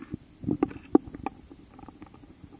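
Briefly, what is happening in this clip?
Underwater sound picked up by a submerged camera.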